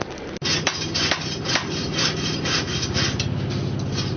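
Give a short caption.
Electric angle grinder grinding a steel knife blade, its motor whine rising and falling and the grinding cut off and resumed many times.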